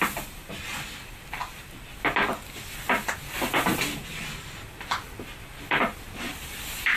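Long thin wooden rolling pin (oklava) knocking and rolling against a wooden dough board as baklava dough is rolled out: a series of light wooden knocks, irregular, about one a second.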